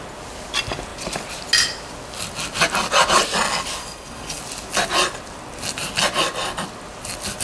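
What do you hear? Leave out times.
Kitchen knife sawing through a seared beef sirloin steak on a wooden cutting board, in repeated short bouts of back-and-forth strokes.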